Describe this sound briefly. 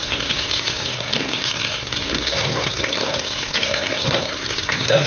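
Battered banana fritters deep-frying in hot oil in a wok, a steady crackling sizzle, while a metal spatula turns and stirs them in the oil.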